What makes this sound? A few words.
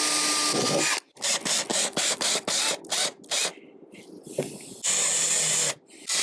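cordless drill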